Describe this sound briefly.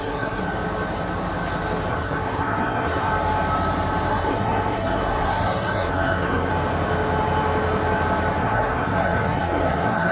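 Diesel locomotive running as it rolls slowly past at close range, its engine giving a steady low hum.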